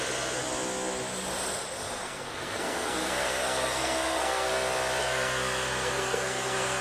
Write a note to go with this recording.
People talking. The sound of a drill creates a low-fi soundscape.